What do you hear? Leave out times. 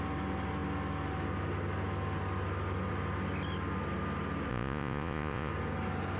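Riding lawn mower running steadily as it drives and mows through pasture grass, an even engine drone with no change in speed.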